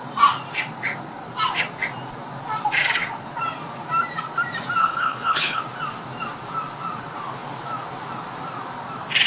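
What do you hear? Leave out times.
Eurasian magpies chattering in harsh, rattling bursts.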